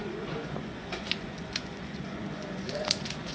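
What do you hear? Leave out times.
Foil wrapper on a lollipop crinkling as it is handled.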